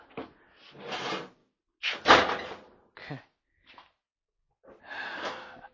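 A White Westinghouse clothes dryer's door is swung shut, hitting the cabinet with a loud bang a little over two seconds in. A lighter knock follows about a second later, with handling rustles around them.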